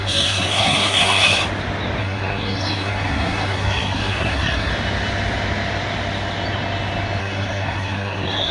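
Steady low engine hum over a constant background din. Shrill high-pitched tones sound for about a second and a half near the start and again near the end.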